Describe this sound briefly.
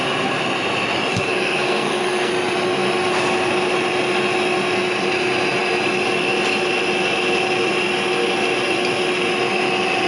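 Large engine lathe running while turning a big steel roll: a steady, loud mechanical drone with several steady whining tones.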